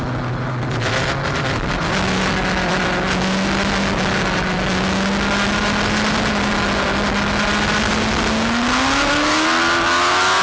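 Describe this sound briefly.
Yamaha FZ1 motorcycle's inline-four engine running under way over loud wind rush. Its pitch climbs under acceleration.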